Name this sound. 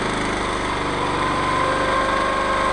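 engine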